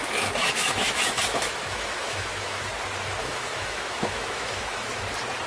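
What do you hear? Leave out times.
Folding hand saw cutting through a green bamboo pole in quick back-and-forth strokes, in two runs with a brief pause between. A stream runs steadily underneath.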